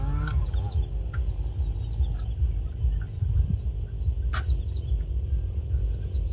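Domestic fowl call with a wavering pitch in the first half-second, then small birds chirping repeatedly over a steady low rumble. A single sharp click about four and a half seconds in.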